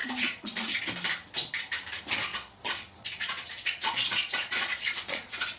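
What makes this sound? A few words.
frying oil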